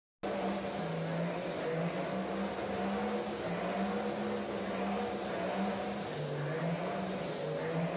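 Toyota Land Cruiser 70-series ute's 1HD-FTE turbo-diesel held at high revs in a burnout, its note rising and falling as the throttle is worked, over the continuous screech of spinning rear tyres. It cuts in abruptly less than half a second in.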